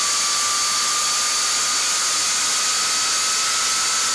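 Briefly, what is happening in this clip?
The Handley Page Victor K2's four Rolls-Royce Conway turbofans running on the ground, very loud and steady, with a high whine.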